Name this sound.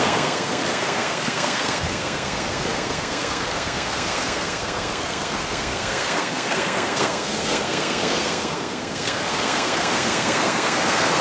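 ocean waves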